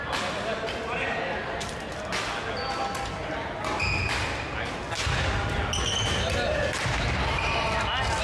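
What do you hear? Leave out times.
Badminton rallies in a large echoing hall: repeated sharp racket strikes on shuttlecocks and shoes squeaking on the wooden court floor, over indistinct voices from around the hall.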